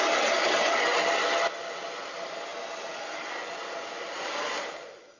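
Handheld hair dryer blowing, a steady rush of air with a faint motor whine. About one and a half seconds in it drops abruptly to a quieter level, then dies away near the end.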